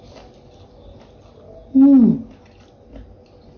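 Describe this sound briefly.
Soft chewing and biting on fried stuffed tofu, with faint scattered clicks.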